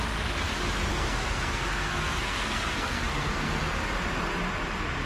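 A car driving past on a flooded road, its tyres hissing through the standing water; the hiss swells slightly mid-way as it passes, over a low rumble.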